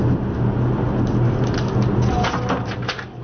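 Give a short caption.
Loud, steady low mechanical hum.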